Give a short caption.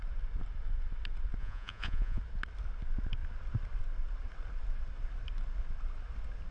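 Floodwater sloshing and running through a flooded street, with a steady low rumble of wind on the microphone and scattered sharp ticks.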